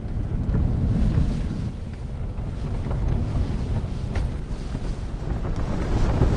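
Gusty wind buffeting a fishing tent's fabric walls, with low rumbling wind noise on the microphone; the gusts swell stronger near the end.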